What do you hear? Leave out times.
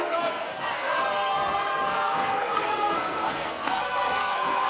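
Crowd of fight spectators shouting and cheering, many voices overlapping at a steady loud level.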